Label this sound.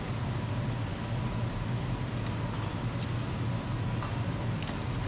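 hand tools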